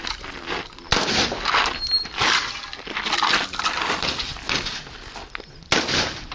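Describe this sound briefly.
Shotgun fire at close range.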